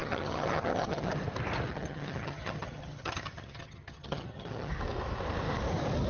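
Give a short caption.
Skateboard wheels rolling on concrete and wooden ramps, with sharp clacks of the board popping and landing, over several short runs.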